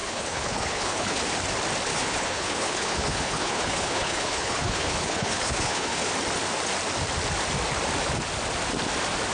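Fast creek current rushing and churning over rock shelves: a steady, even water rush.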